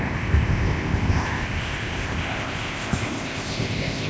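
Steady low rumble and hiss of vehicle traffic on a wet street, with no distinct events.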